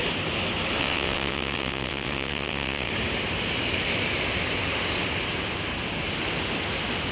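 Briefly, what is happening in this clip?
Sea surf washing up and breaking on a sand beach.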